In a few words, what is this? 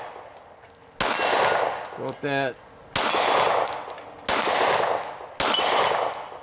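pistol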